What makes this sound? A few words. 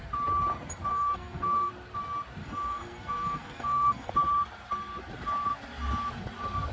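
backup alarm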